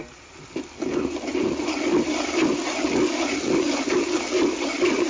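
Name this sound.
frying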